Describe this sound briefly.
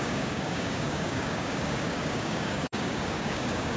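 Hogenakkal Falls on the Kaveri River in high, fast flow: loud, steady rushing of water pouring over the rocks.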